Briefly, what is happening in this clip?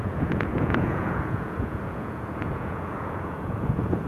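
Wind rushing over the microphone together with the running noise of a motorcycle being ridden along a road, loud and steady with a few faint clicks.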